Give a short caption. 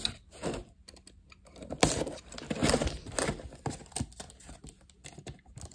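Utility knife slitting and tearing the clear plastic shrink wrap on a cardboard box, with crinkling of the plastic, in short irregular bursts with pauses between them.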